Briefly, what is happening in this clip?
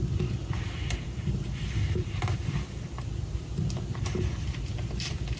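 Newborn kittens suckling and jostling at their mother's belly: irregular soft clicks and smacks from nursing mouths and shifting fur, over a low rumble.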